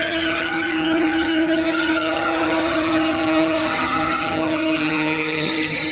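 BMW drift car with its engine held at high revs and tyres screeching as it slides sideways, the engine note staying nearly steady; it fades a little near the end as the car pulls away.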